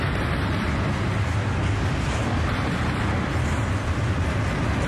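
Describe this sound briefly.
Norfolk Southern double-stack intermodal freight train rolling past at close range: a loud, steady rumble of steel wheels on rail.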